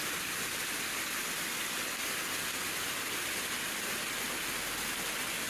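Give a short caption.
Kariyose Falls, a small waterfall, splashing into its plunge pool: a steady rush of falling water.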